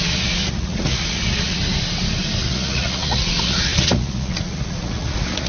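The 2014 Ram 2500's power sliding rear window running for about three seconds and stopping with a clunk, over a steady low hum.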